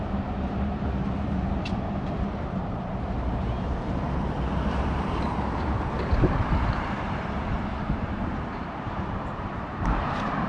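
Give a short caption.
Street traffic: a steady low rumble.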